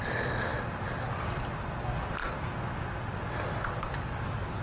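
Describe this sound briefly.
Flathead screwdriver prying at a plastic wiring connector to unplug it: soft scraping.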